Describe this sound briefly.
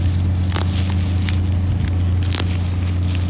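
Dill stems snapping and tearing as they are picked by hand, with light crunching of sandy soil underfoot.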